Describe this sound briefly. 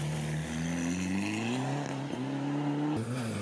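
Rally car engines accelerating hard, the pitch climbing in steps and dropping back at each gear change.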